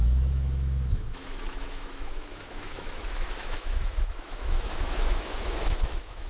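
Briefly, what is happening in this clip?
A vehicle engine runs at low, steady revs.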